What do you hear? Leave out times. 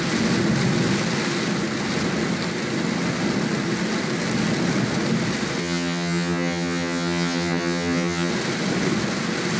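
Steady road and tyre noise inside a moving car's cabin on a wet road, with rain on the windshield.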